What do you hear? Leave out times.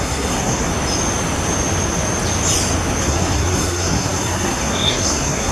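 Steady, high-pitched insect trill.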